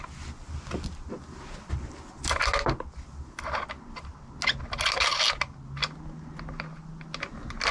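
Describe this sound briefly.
Tools and small bike parts being handled at a workbench: scattered clicks, clinks and short scraping rattles.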